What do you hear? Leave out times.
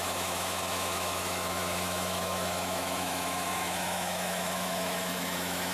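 Williams WR27 aircraft APU gas turbine running steadily at governed speed, a loud even rush with a steady low hum. The hum comes from its load compressor stalling because the bleed air system is closed off.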